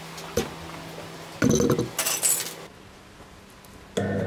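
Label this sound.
metal pieces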